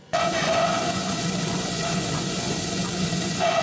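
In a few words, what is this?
steam whistle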